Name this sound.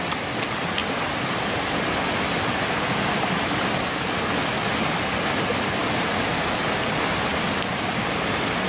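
stream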